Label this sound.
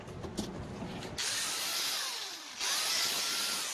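angle grinder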